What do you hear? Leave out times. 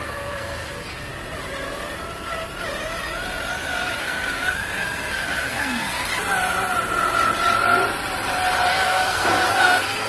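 Whine of the electric drive motors and gearbox of a 1/14-scale RC dump truck as it drives off loaded with soil.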